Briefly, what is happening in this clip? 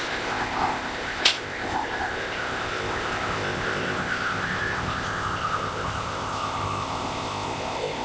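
Portland MAX light rail train heard from inside the car, with a steady running rumble.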